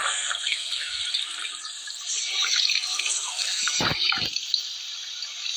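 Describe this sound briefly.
Tap water running steadily into a bathroom sink.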